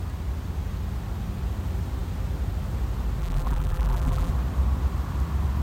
Soundscapes > Indoors
Inside apartment building
In this recording, i'm located inside a living room. It is so quiet you could hear a pin drop. You are still able to pick up the sounds of cars driving by because I'm sitting next to the balcony.